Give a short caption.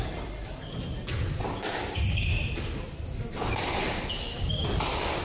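Squash rally: the ball is struck by racquets and knocks against the walls and glass of a court, echoing in the hall.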